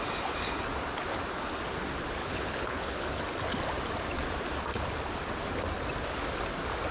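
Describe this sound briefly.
Steady rush of a shallow, fast-flowing stream riffle running over stones, with a few faint ticks.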